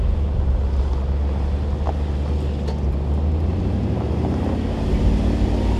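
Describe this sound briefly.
Mercedes-Benz G-Class engine driving off-road, its note rising and falling with the throttle.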